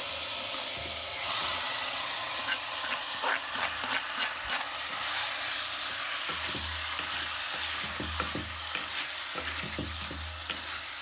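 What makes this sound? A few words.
frying meat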